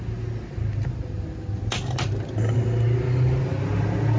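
Pipe lighter clicking twice, about a third of a second apart, while the pipe is being relit. Under it runs a steady low rumble.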